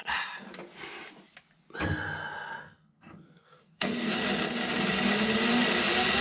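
Electric drill with an eighth-inch bit drilling out a steel body rivet. The motor starts about three and a half seconds in and runs steadily at full speed, with a faintly rising tone as the bit cuts. Before that there are a few short clicks and rustles and a brief burst of noise as the bit is set on the rivet.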